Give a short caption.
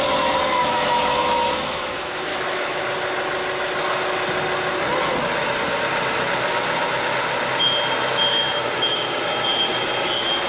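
Forklift running.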